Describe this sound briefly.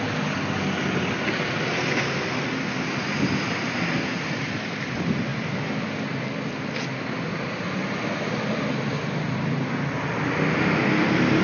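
Steady city road traffic, cars and heavier vehicles passing.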